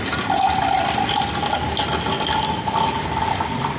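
Hot water poured from an electric kettle into a glass jar: a faint steady trickle whose pitch climbs slightly as the jar fills.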